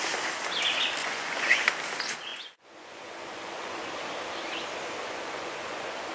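Rustling of brush as someone moves through a dense alder thicket, with a few short bird chirps. The sound cuts out about two and a half seconds in, and a steady quiet outdoor background follows, with a faint bird call.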